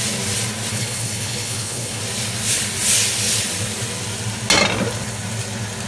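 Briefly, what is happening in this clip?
Capelin pan-frying in oil.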